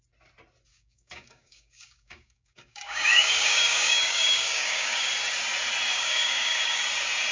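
Revlon One-Step hot-air dryer brush switched on about two and a half seconds in: its motor whine rises quickly and settles into a loud, steady rush of blowing air. Before that, a few faint clicks and rustles.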